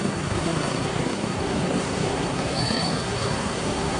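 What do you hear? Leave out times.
Road traffic: motor vehicle engines running close by.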